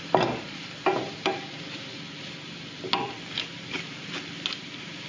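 Sliced champignon mushrooms and onion sizzling steadily in a frying pan, stirred with a wooden spatula that knocks and scrapes against the pan several times.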